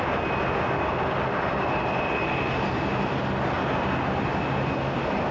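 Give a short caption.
De Havilland Canada Dash 8-400 turboprop's two Pratt & Whitney PW150A engines and propellers running as the airliner slows on the runway after landing and taxis off.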